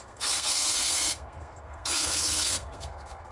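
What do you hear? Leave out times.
Aerosol brake cleaner sprayed in repeated hissing bursts onto a Haldex pump strainer to wash it clean.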